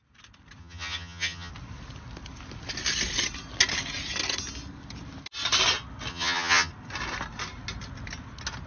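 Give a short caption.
Clinks, rattles and scrapes of small metal camping gear being handled, including a compact folding table with wire legs being unfolded on stones. The sound breaks off and starts again abruptly several times.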